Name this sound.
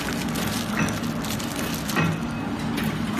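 packing machine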